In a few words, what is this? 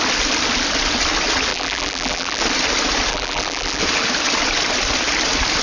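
waterfall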